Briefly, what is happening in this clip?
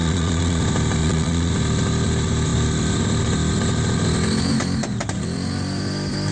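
Big supercharged engine of a custom show car running loud and lumpy with its engine bay open.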